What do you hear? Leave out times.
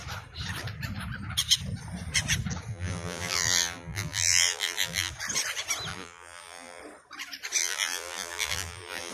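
A flock of gulls calling, many short harsh cries overlapping one another, with a low rumble underneath.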